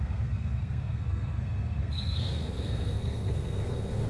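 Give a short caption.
Steady low rumble.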